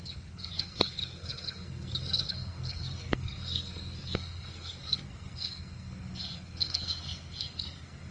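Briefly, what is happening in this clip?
Birds chirping in quick, repeated short calls over a steady low rumble, with a few sharp clicks.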